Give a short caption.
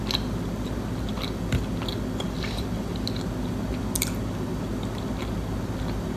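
A person chewing a mouthful of pancake, with scattered small clicks over a steady low hum.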